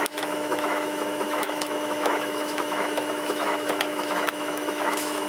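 Frigidaire dishwasher running, a steady hum under a crackly noise, with scattered clicks and scrapes as a levelling leg beneath it is adjusted by hand.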